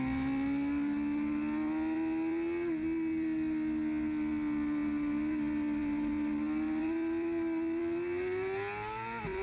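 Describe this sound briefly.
Onboard sound of a Kawasaki ZX-6R 636 inline-four racing engine at high revs.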